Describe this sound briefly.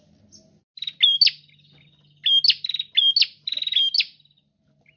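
Rufous-headed tailorbird (prenjak kepala merah) calling.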